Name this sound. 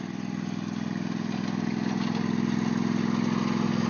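lawn mower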